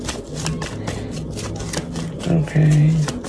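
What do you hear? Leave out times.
A tarot deck being shuffled by hand: a quick, continuous run of light card clicks and flicks.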